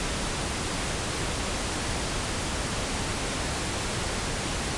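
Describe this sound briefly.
A steady, fairly loud hiss of even noise, covering low and high pitches alike, with no other sound in it.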